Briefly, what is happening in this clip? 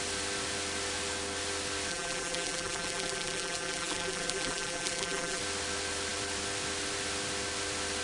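Steady electrical hum made of several constant tones, under an even hiss, from a VHS tape's playback. It stays unchanged throughout.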